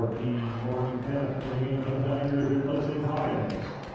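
A low-pitched man's voice in long, drawn-out syllables without clear words, fading out near the end.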